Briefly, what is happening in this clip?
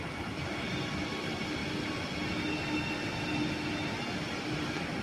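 ICE high-speed train rolling slowly along the platform as it pulls in.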